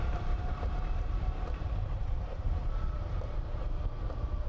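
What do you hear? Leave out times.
Motorcycle engine running at low road speed, its note drifting up and down slightly, with a steady low rumble of wind on the microphone.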